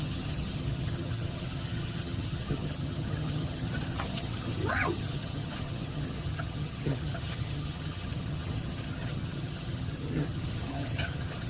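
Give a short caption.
Beef sizzling on a moo kratha dome grill-pan over a charcoal stove, with broth simmering around the rim, and a few light clicks of chopsticks against the pan. A low steady hum runs underneath.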